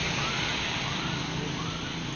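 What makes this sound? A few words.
road traffic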